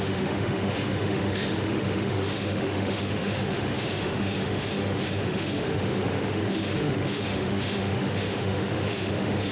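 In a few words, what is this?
spray can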